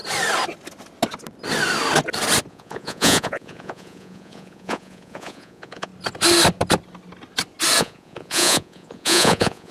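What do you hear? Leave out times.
Cordless drill driving screws through a plywood gusset into a wooden roof truss, run in a series of short bursts, the motor's pitch rising as each burst spins up.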